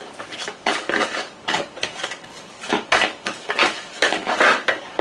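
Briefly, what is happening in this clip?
A deck of cards shuffled by hand, overhand: a string of quick, irregular papery swishes and slaps.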